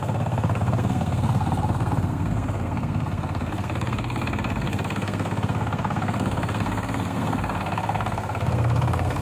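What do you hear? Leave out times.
Chinese diesel engine of about 20 hp on a homemade boat tractor, running steadily under load with a rapid knocking clatter as the tractor's paddle wheels drive it through paddy-field mud.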